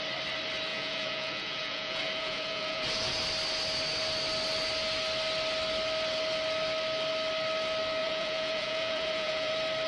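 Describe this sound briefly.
HDPE extrusion blow-moulding machine running.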